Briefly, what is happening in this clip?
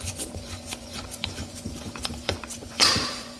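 Small clicks and light scraping of a threaded switch fitting being unscrewed by hand from an old automotive A/C receiver-drier.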